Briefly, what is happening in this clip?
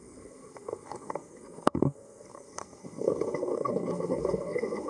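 Scuba diver's breathing through a regulator underwater.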